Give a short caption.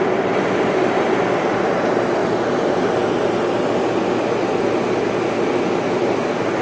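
Cabin noise of a Canadair Regional Jet in flight: the steady rushing roar of its jet engines and the airflow, heard from a window seat inside the cabin.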